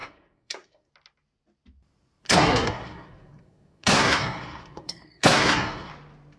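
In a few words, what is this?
carbine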